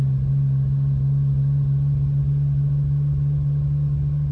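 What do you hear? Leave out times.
1982 DeLorean DMC-12's PRV V6 engine running while driving, heard from inside the cabin.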